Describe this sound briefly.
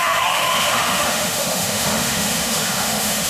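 Bumper cars running on the rink floor, a steady low rumble.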